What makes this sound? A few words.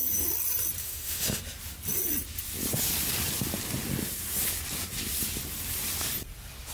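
sleeping pad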